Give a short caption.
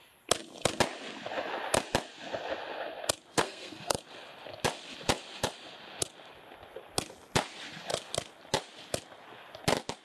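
Total FX 'Blue Boy' multi-shot firework firing a rapid string of shots into the air.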